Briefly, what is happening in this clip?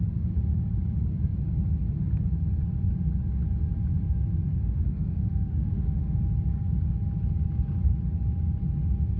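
Boeing 777 jet engines spooling up for takeoff, heard from inside the passenger cabin.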